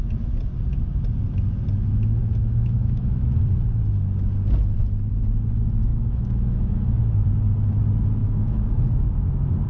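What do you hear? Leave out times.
Inside the cabin of a 2006 BMW 630i: its inline-six engine and tyre road noise as the car pulls away and accelerates.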